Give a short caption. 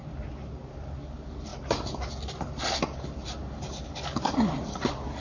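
Tennis ball struck by rackets during a rally on a clay court.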